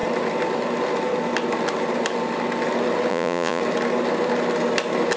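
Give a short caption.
Ankarsrum Assistent mixer's motor driving its grain mill attachment, grinding wheat berries into flour at around medium speed: a steady mechanical hum with scattered sharp cracks as the kernels are crushed.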